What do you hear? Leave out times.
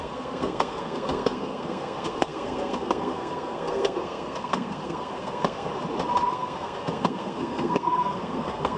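Steel wheels of a 760 mm narrow gauge coach rolling at speed over jointed track.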